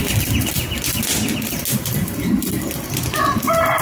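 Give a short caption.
Wood campfire crackling, with frequent sharp pops over a low rushing burn.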